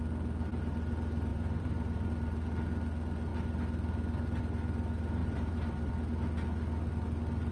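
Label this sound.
washing machine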